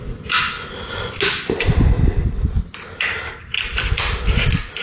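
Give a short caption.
Steel Allen keys clinking and clicking against each other as they are sorted by hand, a scattered series of sharp metallic clicks.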